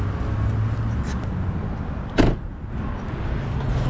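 A car door slammed shut once, a loud thud about halfway through, over a steady low outdoor rumble.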